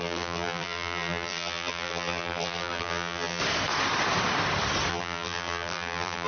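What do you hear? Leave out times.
Ice hockey play on a rink.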